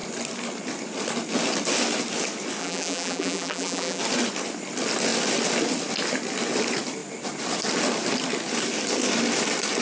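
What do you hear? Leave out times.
Close-miked eating of panipuri: crisp fried puri shells crunching between the teeth.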